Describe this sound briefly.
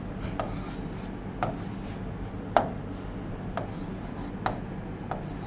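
Pen or stylus writing on an interactive display screen: about ten short sharp taps as the tip touches down, with faint scratchy stretches as it drags across the glass.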